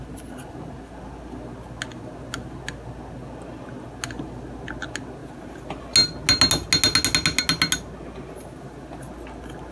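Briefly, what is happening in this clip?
A plastic spoon scooping coconut oil from its jar and tapping against a glass measuring cup.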